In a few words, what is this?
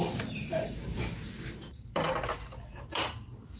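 tool handling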